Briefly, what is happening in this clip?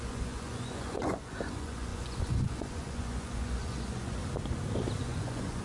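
Small handling sounds of seeds being set into rockwool cubes by hand.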